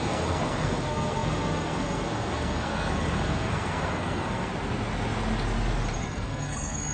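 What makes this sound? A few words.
truck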